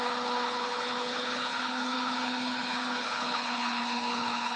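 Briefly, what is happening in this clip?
Motorcycle engine held at high, steady revs during a stationary burnout, with the rear tyre spinning against the pavement.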